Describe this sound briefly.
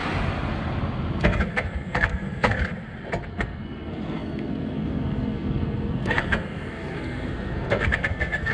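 Motorcycle riding past close by on a highway.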